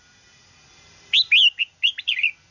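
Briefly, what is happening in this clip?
Red-whiskered bulbul singing.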